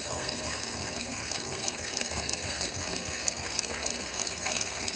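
Hand-cranked piston ring grinder: its abrasive wheel grinding steadily against the end of a top compression ring as the crank is turned, filing open the ring's end gap.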